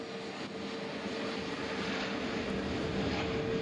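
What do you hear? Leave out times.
An easyJet Airbus A320neo's CFM LEAP-1A turbofans at take-off power as it rolls down the runway and climbs away.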